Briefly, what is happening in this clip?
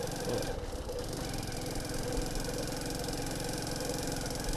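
Motorcycle engine running steadily while the bike rides over a rough off-road dirt track.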